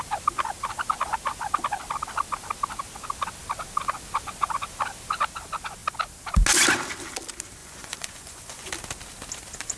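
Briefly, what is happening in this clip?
Red-legged partridges calling, the caged decoy and the wild bird on the ground.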